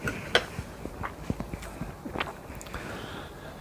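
A man chewing a bite of soft gingerbread cake, with faint, scattered mouth clicks.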